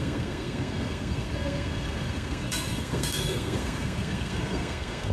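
Freight train of railway tank cars rolling past: a steady low rumble of wheels on rail, with two sharp metallic clacks about two and a half seconds in and a thump near the end.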